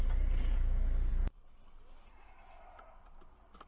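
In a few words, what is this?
car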